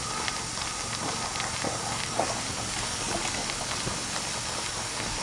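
A standing 1-inch-scale Little Engines Pacific live-steam locomotive hissing steadily, with scattered light clicks and knocks. A sharper knock comes right at the start and another about two seconds in.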